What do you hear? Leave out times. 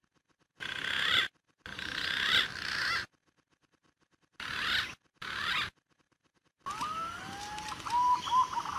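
Looped lure recording of green pigeon (punai) calls, cut into short bursts with dead-silent gaps between them.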